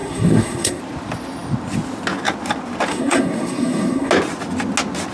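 Split plastic seatbelt trim piece being worked around the belt and pressed into place by hand: a string of sharp plastic clicks and knocks, the loudest about three-quarters of the way through.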